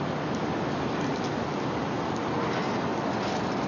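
Steady hiss of city street background noise, with a few faint ticks and a slight swell about three seconds in.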